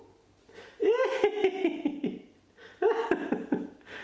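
A person laughing in two high-pitched bursts, the second shorter.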